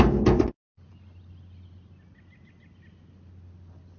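A voice ends a word, then after a cut there is faint open-air ambience with a low steady hum, and a short run of faint bird chirps a little past halfway.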